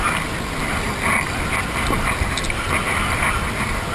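Wind buffeting the microphone over water sloshing against a small boat's hull, a steady rumbling hiss with a few faint scattered ticks.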